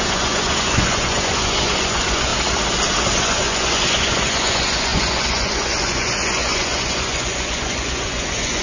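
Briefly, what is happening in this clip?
Tractor diesel engine running steadily at the PTO, driving a 6x6 water pump, with the rush of a heavy stream of water pouring out of the discharge hose.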